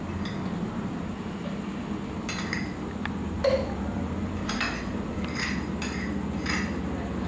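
Metal spoon clinking against a small plate and a pan as butter is scooped into the pan: about six light clinks spread over several seconds, over a steady low hum.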